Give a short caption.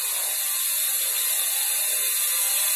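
Small quadcopter drone (Holy Stone HS120D) hovering and flying low, its propellers making a steady high whir with a pitch that wavers as the motors keep correcting.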